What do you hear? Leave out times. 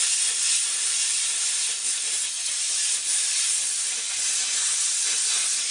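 Plasma cutter cutting steel plate.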